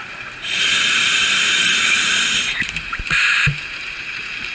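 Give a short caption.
Scuba regulator breathing heard underwater.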